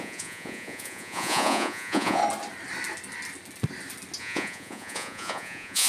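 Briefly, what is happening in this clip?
Boiled masoor dal poured from a pressure cooker into hot oil tempered with cumin and dried chillies in an iron kadai.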